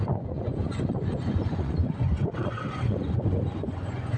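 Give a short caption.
A motorcycle riding along, its engine running with a low hum under wind and road noise buffeting the phone's microphone.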